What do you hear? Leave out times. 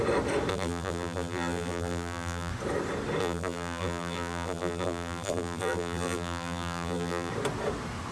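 Metal grill parts clinking and knocking in scattered sharp clicks, as burner tubes and brackets are handled and fitted inside a steel gas-grill firebox.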